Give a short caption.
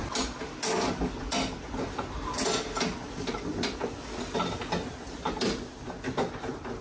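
Irregular sharp metallic clicks and knocks of tools and parts being handled inside an open boiler.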